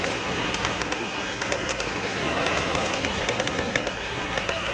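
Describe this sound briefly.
HO scale model freight train rolling past, a steady rumble with its wheels clicking irregularly over the rail joints.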